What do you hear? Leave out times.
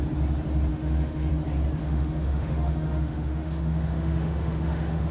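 Passenger train running at speed, heard from inside the carriage.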